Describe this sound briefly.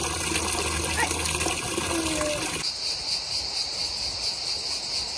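Spring water running steadily.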